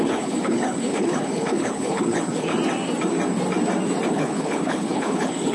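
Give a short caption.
High-speed pouch making machine running, a steady mechanical clatter of rapid rhythmic clicking, with a thin steady high-pitched tone above it.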